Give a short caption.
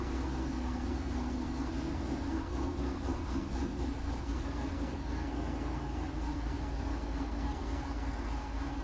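Fifth-generation Camaro SS's 6.2-litre V8, fitted with an aftermarket camshaft, idling with a lumpy, uneven lope from the cam.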